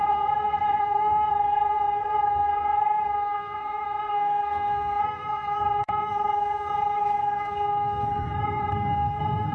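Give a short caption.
Civil-defence alarm siren holding one steady, unbroken tone just after winding up to pitch.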